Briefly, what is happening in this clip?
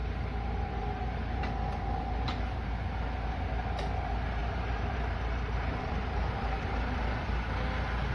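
Massey Ferguson tractor engine running steadily as it pulls a loaded trailer, growing gradually louder as it draws closer.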